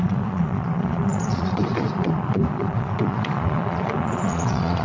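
Hand screwdriver working the screws of a plastic RV keyless lock handle, giving a few sharp clicks and taps, the two loudest a little past two seconds in.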